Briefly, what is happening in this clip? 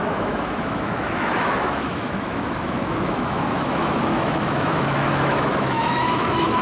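Tosaden streetcar running on street track and pulling into a stop.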